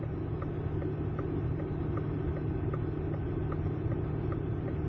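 Steady low rumble of road and running noise inside a car's cabin as the self-driving robotaxi moves off, with a faint, even ticking about two to three times a second.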